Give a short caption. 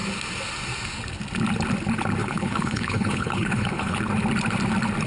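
A scuba diver breathing through a regulator underwater.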